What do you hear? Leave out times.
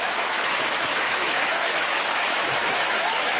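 Studio audience applauding steadily, with some voices mixed in.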